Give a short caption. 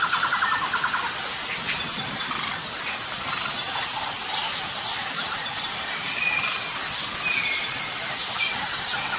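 Outdoor birdsong.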